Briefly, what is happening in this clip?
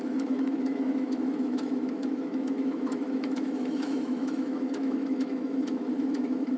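A ride-on 7.5-inch gauge backyard train running along its track.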